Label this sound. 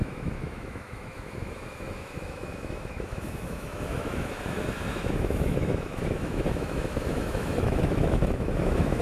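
motorcycle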